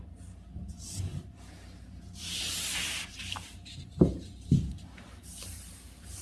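Thin calligraphy paper being slid across the table by hand: a soft rustling swish lasting about a second near the middle and another near the end. A few dull knocks come between, two light ones early and two louder ones about four seconds in.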